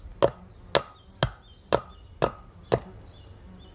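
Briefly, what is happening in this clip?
Hatchet chopping at the base of an upright birch pole stood on a wooden chopping block.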